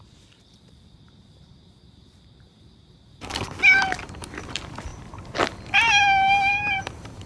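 Orange tabby cat meowing at close range: a short meow about four seconds in, then a longer meow held at a steady pitch about six seconds in. These are affectionate, attention-seeking meows from a friendly cat. A sharp click and some rustling come between them.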